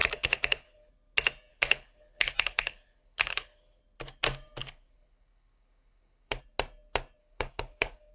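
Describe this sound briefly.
Typing on a Tecware Phantom 96 mechanical keyboard with hot-swap Outemu switches.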